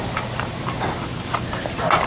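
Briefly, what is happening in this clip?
Small ticks and clicks of hands working at the paper twist ties on a toy package.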